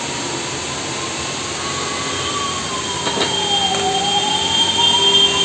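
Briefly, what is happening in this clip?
Emergency vehicle siren wailing slowly.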